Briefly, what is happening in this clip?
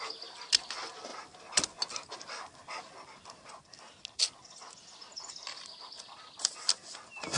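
An old dog panting.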